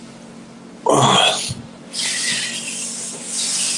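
A man clears his throat once, a short loud rasp about a second in, followed by softer breathing.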